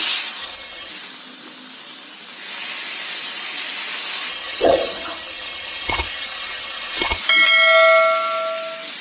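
Shredded omelette and vegetables sizzling faintly in a frying pan as a spatula stirs them, with a few sharp knocks of the spatula against the pan. Shortly before the end a bell-like metallic ring sounds and dies away over about a second and a half.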